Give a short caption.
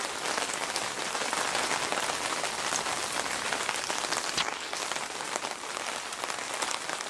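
Thunderstorm downpour.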